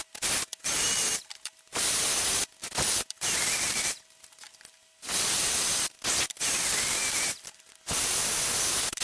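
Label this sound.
power tool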